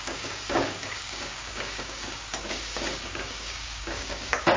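Chopped onion and green chilli-garlic paste sizzling in hot oil in a steel kadhai, with a metal spatula scraping across the pan as it is stirred. The sizzle is a steady hiss; the spatula strokes come irregularly, the loudest about half a second in and near the end.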